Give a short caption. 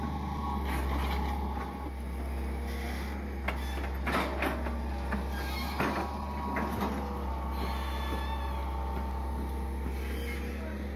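Hitachi EX120 long-arm excavator's diesel engine running steadily under digging load, with several sharp knocks from the bucket and boom working in the channel.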